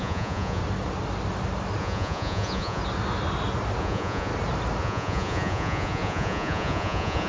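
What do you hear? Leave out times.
A long train hauled by two SBB Re 420 electric locomotives approaching from a distance, its sound swelling slowly.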